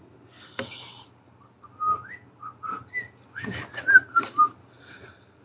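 A person whistling a few short, quick notes, some sliding upward, with a sharp tap about half a second in.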